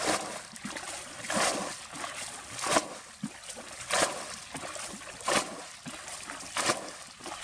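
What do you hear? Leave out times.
Muddy water bailed out of a ditch with a bucket.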